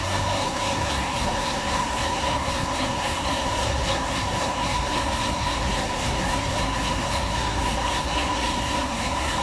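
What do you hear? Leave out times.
Kaleido M10 Sniper Pro electric coffee roaster running steadily, its fan and rotating drum giving an even whir with a thin steady high tone. The beans are browning, before first crack, so no cracking is heard.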